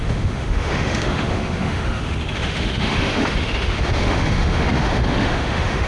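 Wind buffeting the microphone with a steady low rumble, over small waves lapping at the river shore. A brief run of rapid ticking comes about two and a half seconds in.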